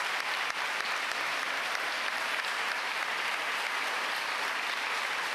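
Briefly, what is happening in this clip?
Audience applauding steadily and without a break.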